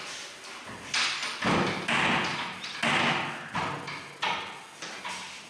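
A run of wooden knocks and thuds as a laminated plywood wardrobe's doors and inside panels are handled, some seven strikes with the two loudest about two and three seconds in, echoing in a bare room.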